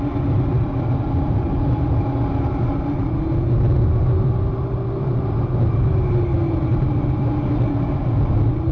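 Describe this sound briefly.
A steady low rumble with a faint motor tone that drifts slowly up and down in pitch, like a distant engine.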